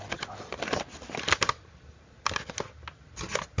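Brown paper bag crinkling and rustling in bursts as a cat bites and claws at it, with a short lull about halfway through.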